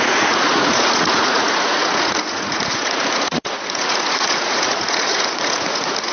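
Surf washing over a pebble beach, mixed with wind noise on the microphone, as a steady rush. It breaks off for an instant about three and a half seconds in and goes on as the same rush of wind and sea.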